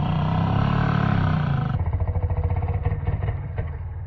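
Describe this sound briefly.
Yamaha RX100's two-stroke single-cylinder engine revving as it strains to tow a tractor on a rope, heard slowed down in a slow-motion replay.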